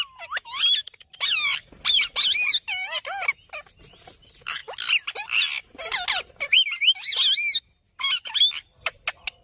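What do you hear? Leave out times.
Several rose-ringed (Indian ringneck) parakeets squawking and chattering in a rapid run of short, harsh calls, many swooping up and down in pitch.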